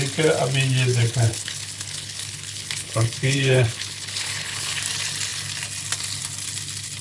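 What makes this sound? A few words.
frying fish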